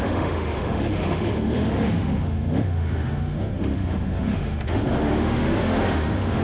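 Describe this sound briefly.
Utility ATV engine revving hard under race throttle.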